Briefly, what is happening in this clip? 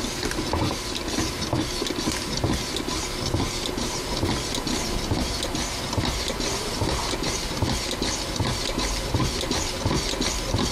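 Homemade Coke-can Stirling engine running: its crank and linkage click in a steady rhythm that quickens and grows louder as the engine speeds up.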